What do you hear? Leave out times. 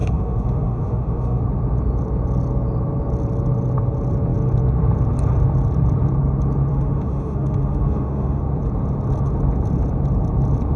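Mazda MX-5's four-cylinder engine and tyre rumble heard from inside the car while driving along a narrow paved lane.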